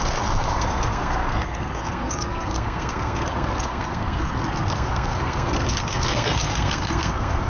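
Metal dog-collar tags jingling in irregular bursts as the dogs trot across the grass, over a steady low background rumble.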